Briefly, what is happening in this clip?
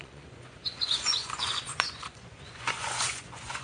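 Outdoor ambience with a steady low hum and a few faint bird chirps.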